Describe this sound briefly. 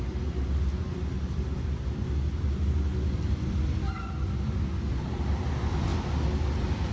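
ALn 663 diesel railcar's engine pulling away from a stop in a low gear, a steady low drone under load.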